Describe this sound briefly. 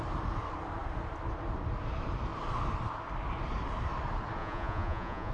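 Steady wind rumbling on the microphone of a camera riding along on a moving bicycle, over a continuous rush of freeway traffic just beyond the fence.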